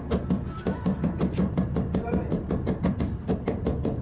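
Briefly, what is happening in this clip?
Tile-setting work with hand tools.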